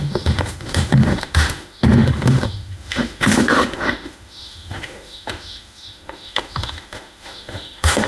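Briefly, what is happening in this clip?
Irregular clicks, taps and knocks of a hard plastic battery case being handled and set down on a workbench.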